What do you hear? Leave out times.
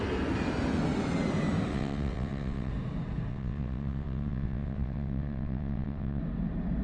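Boeing 767-300ER's twin turbofan engines at take-off thrust: the roar builds as the airliner accelerates and passes.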